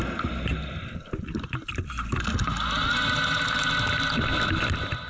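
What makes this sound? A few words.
scuba regulator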